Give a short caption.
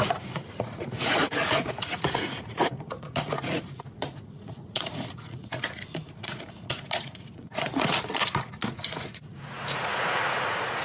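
Cardboard packaging being handled: a run of rustles, clicks and knocks as box flaps and inserts are moved and the plastic truck is lifted out.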